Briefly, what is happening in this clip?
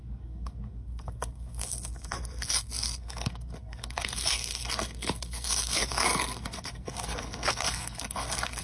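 Hands handling a small cardboard blind box, with many quick sharp clicks and taps.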